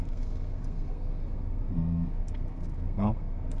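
Steady low hum of a car's engine running, heard inside the cabin, with a thin steady tone under it.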